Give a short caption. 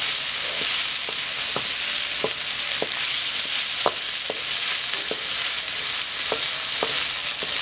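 Diced carrots, sweet corn and peppers sizzling in oil in a pan as they are stir-fried.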